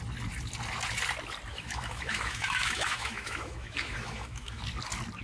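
Shallow muddy water splashing and sloshing irregularly as hands dig and grope through it.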